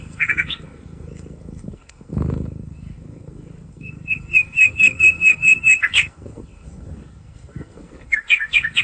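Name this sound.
bird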